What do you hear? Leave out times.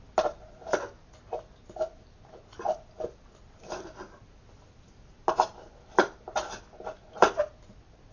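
Scattered clicks and clinks of a spoon or hand working in an aluminium pot over a plate.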